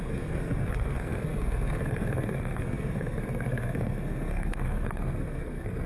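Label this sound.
car engine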